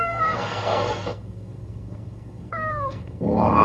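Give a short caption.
Domestic cat meowing.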